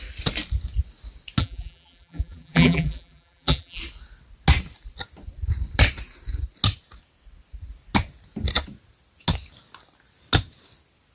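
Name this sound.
knocking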